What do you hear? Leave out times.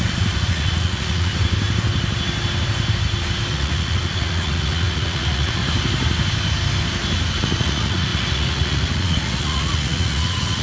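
Jet aircraft engines running on the flight line: a steady low rumble with a thin, steady high whine over it.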